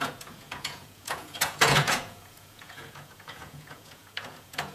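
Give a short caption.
Flush cutters snipping wires and a circuit board rattling against the metal chassis of a stereo receiver: a handful of scattered sharp clicks.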